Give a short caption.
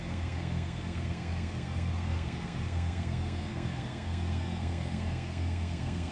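Steady low mechanical hum of greenhouse machinery, fans and motors running, with a faint high whine over it.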